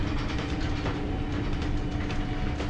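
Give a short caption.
City bus running, heard from inside the cabin: a steady drone and rumble from the drive and tyres, with one steady whining tone held throughout and light rattles.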